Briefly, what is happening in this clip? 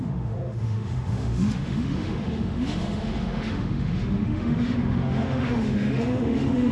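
Off-road race trucks and Class 1 buggies running hard, engine pitch rising and falling again and again as they accelerate and ease off.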